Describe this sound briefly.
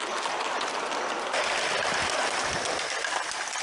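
Gauge One model train running on garden track, heard from a camera riding on one of its wagons: a steady rattle of wheels with frequent small clicks.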